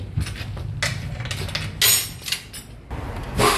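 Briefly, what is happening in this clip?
Hyundai Grandeur XG gasoline engine idling.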